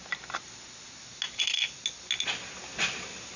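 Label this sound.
grinder shroud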